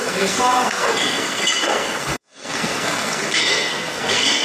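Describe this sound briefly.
Steady rush of running or pouring water, with people talking in the background.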